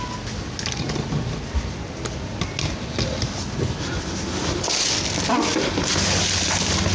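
Thin black plastic courier bag rustling and crinkling in bursts as a boxed cordless drill is pulled out of it, starting about halfway through, after a few faint clicks and handling knocks.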